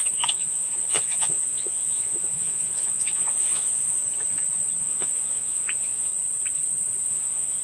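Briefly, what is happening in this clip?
A steady, high-pitched insect chorus drones throughout.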